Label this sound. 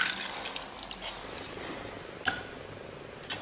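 liquid pouring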